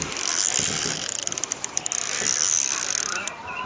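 Baitcasting reel working under load while a hooked bass is played: a steady mechanical reel sound that stops about three and a half seconds in.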